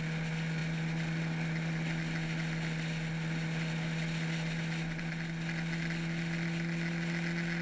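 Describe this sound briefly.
Motorcycle engine running under way.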